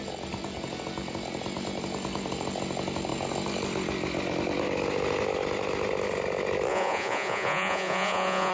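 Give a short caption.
Gas chainsaw running at idle and growing louder.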